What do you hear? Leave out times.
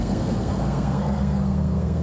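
Propeller plane's engines and propellers running loud in the cockpit during the landing rollout, with a thin high whine above. The engine note swells.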